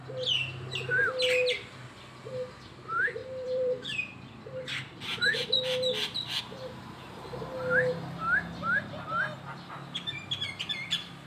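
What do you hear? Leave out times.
Caged songbird singing in short rising chirps and bursts of rapid clicking notes, a voice its keeper calls still hoarse.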